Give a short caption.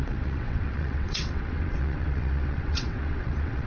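About six sharp cracks and clicks at irregular intervals.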